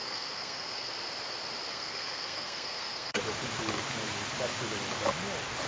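Crickets calling in a steady, continuous high trill over a background hiss. It cuts off suddenly with a click about three seconds in, giving way to hiss and faint voices.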